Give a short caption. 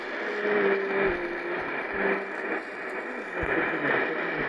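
Sangean PR-D19 portable radio's speaker playing a weak AM medium-wave signal on 1270 kHz. It is mostly static and hiss with faint wavering tones, from a station too weak to identify. A few soft knocks come through as the radio is handled and turned.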